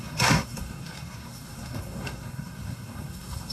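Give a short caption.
Diced avocado being tipped onto toast and mashed in with a metal fork on a ceramic plate.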